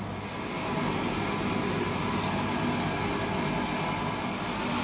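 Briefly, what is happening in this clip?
A workshop machine running steadily with a loud rushing noise.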